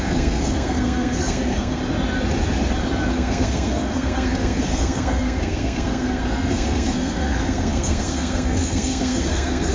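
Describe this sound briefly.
Union Pacific mixed freight train's cars rolling steadily past, a continuous rumble and clatter of steel wheels on the rails with a steady low tone running through it.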